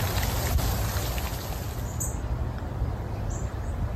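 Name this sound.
rain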